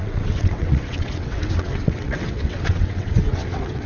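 Wind rumbling on a phone microphone, with indistinct voices of a crowd and a few short clicks.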